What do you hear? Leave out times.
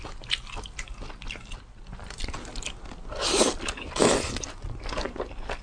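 Close-miked eating of cold sesame-sauce mianpi noodles with shredded cucumber and carrot: wet chewing, crunching and noodles being slurped in, with dense mouth clicks throughout.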